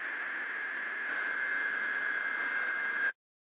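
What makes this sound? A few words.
noise drone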